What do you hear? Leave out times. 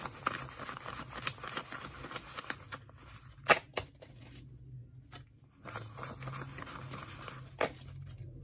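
Paper banknotes rustling and crinkling as they are handled and laid into a money tray.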